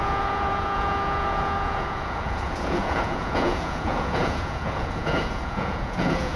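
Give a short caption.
Interior of a moving electric passenger train: wheels clattering over the rail joints.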